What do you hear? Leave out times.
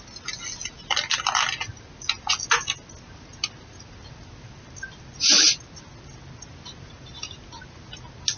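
Small silver-coloured craft embellishment pieces clinking and scraping together as they are tipped from a small plastic container into a palm and sifted by fingers, with scattered light clicks and rustles.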